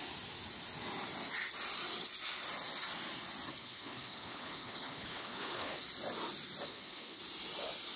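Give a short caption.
Pressure washer wand spraying a steady hissing jet of water onto a dirt bike's wheels and bodywork, the spray sound shifting a little as the jet moves across different surfaces.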